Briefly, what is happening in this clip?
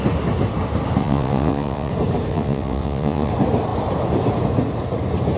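Indian Railways express passenger train running through a station at speed without stopping.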